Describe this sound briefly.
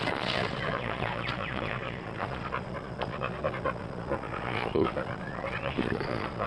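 A dog panting faintly close by.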